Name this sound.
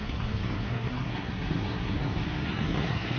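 engine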